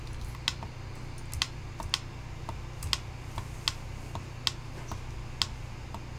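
Computer keyboard keys clicking one at a time, about a dozen irregular presses, over a low steady hum.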